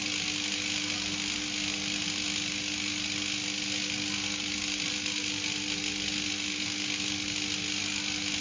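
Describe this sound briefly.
High-voltage test transformer of a glove-testing rig energised at about 20 kV during a withstand test on rubber insulating gloves, giving a steady hum with a constant hiss over it.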